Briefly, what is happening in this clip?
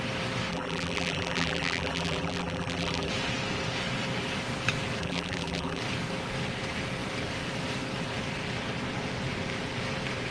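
Noodles and vegetables stir-frying in a hot pan: a steady sizzling hiss under a steady hum.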